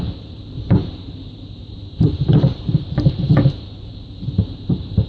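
Fork and table knife tapping and scraping on a wooden cutting board while peeling soft cooked Jerusalem artichokes: a series of irregular soft knocks and scrapes, busiest from about one and a half to three and a half seconds in.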